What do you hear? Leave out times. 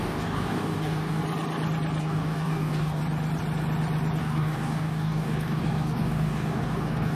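Siddeley Puma inline six-cylinder aero engine running steadily on a test stand.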